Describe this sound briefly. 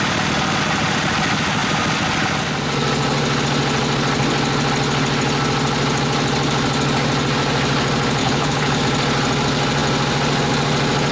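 Band saw sawmill running while cutting a wangkal (Albizia procera) log, its drive making a steady mechanical drone with a hiss of cutting on top.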